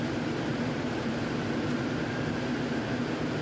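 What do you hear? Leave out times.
Saurer Zinser 72 XL ring spinning frame running, its spindles turning at speed: a loud, steady machine hum with a few constant tones that does not change.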